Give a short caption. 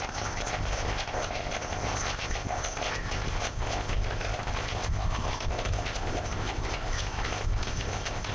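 A team of Clydesdale horses walking past on pavement. Their hooves clip-clop in a dense, overlapping clatter of rapid hoofbeats.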